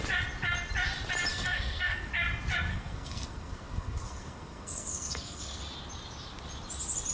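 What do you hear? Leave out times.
Wild turkey gobbling.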